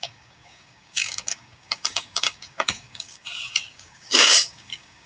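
Pages of a picture book being turned by hand: soft paper rustling and light handling clicks, then a louder short hiss about four seconds in.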